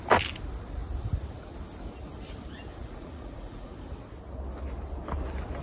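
Steady high-pitched drone of forest insects, with a footstep on the trail about a third of a second in and another faint step near the end.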